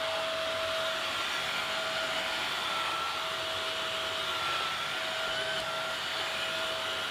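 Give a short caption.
Nilfisk Combi mains-powered wet-and-dry floor washer running while vacuum-washing a tiled floor: a loud, steady motor whine over a hiss.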